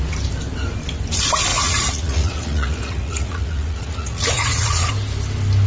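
Water being poured into a pot of washed rice to cook it, in two short splashing pours about three seconds apart, over a steady low hum.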